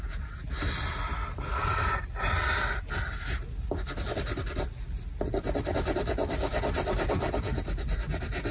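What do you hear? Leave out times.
Crayon scribbling rapidly back and forth on paper, colouring in a large area, with a couple of brief pauses in the strokes late on.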